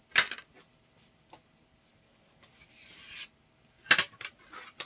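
Plastic machine plates and paper being handled on a tabletop. A sharp click comes at the start, a brief rubbing slide about three seconds in, and a quick run of clicks and taps near the end.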